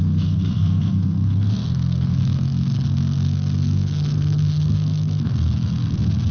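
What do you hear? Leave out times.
Police car's engine accelerating hard through its gears.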